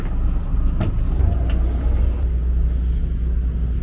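Steady low rumble of a large yacht's inboard engines idling at the dock, with a couple of light clicks.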